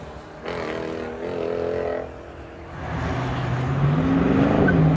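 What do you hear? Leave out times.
Mopar performance car engines revving and accelerating hard, the engine note climbing in pitch over and over, in several short separate runs.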